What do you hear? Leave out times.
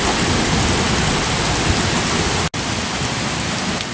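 Steady rain falling during a thunderstorm.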